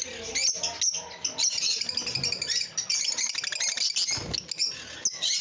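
Caged lovebirds chirping and chattering, many shrill short calls overlapping, with a rapid trilled chatter a little before the middle.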